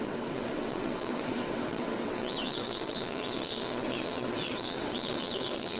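Small birds chirping in quick, short calls, sparse at first and many together from about two seconds in, over a steady background noise with a faint hum.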